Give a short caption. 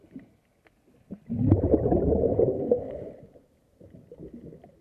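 A diver's exhaled breath bubbling out of the regulator, recorded underwater.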